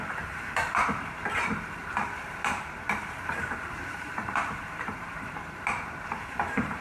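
Spatula knocking and scraping against a stainless steel pan while a thick vegetable curry is stirred: irregular sharp clicks, about one or two a second.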